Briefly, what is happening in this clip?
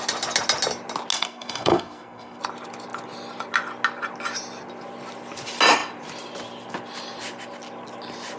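Cooked sushi rice being scooped and mixed in a stainless steel bowl: a plastic rice paddle and the rice-cooker pot scrape and clatter against the metal.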